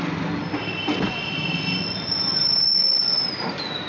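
A long, high-pitched squeal, held steady for about three seconds and then dropping slightly in pitch, over a haze of street noise, with a knock about a second in.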